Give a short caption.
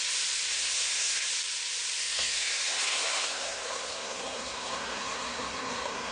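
Leeks, celery root and asparagus sizzling in hot olive oil in a stainless-steel stockpot.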